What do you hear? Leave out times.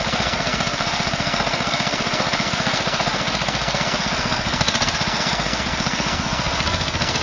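A 1971 Sears Suburban 12 garden tractor's engine running steadily under load as it pulls a cultivator through garden soil.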